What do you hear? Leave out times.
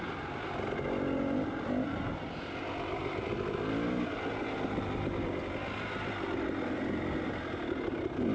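Dirt bike engine revving up and down again and again as the throttle is opened and shut, with several climbs in pitch.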